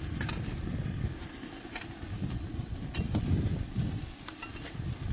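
Vegetables sizzling on the hot grate of a charcoal kamado grill over a low rumble, with a few light clicks of metal tongs moving them on the grate.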